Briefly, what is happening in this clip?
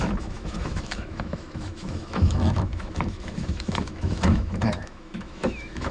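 Scattered clicks, knocks and rattles of a car door's interior handle mechanism being worked by hand, as the linkage rod and its retaining clip are pried loose from the handle.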